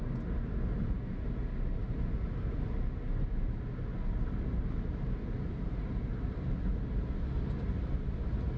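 Steady low road and engine rumble heard inside the cabin of a Ford Fiesta with the 1.0 EcoBoost three-cylinder turbo engine, driving at highway speed.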